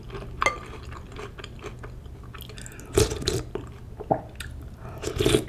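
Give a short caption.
A person eating spoonfuls of tomato soup with soft chunks in it, chewing with irregular wet mouth clicks and smacks.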